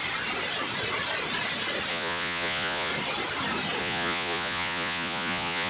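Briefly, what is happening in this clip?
Water pouring steadily over a concrete dam spillway, a constant rushing hiss that does not let up.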